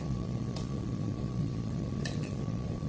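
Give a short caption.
Small metallic clicks of a dimple pick working the pin stacks of a Mul-T-Lock Interactive+ dimple lock cylinder under tension.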